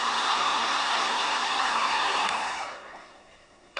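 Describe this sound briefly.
Electric heat gun running with a steady blowing hiss and a faint whine while it shrinks heat-shrink tubing over a soldered wire splice.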